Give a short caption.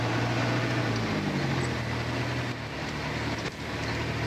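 Street traffic: vehicle engines running and passing, with a steady hiss of road noise.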